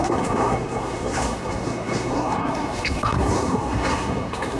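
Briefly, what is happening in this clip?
Bowler's footsteps on the approach over a steady bowling-alley background.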